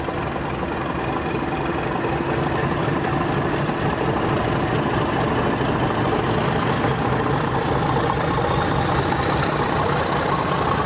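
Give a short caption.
British Rail Class 31 diesel locomotive D5613, its English Electric V12 engine running as it moves along the track, with a whine rising slowly in pitch.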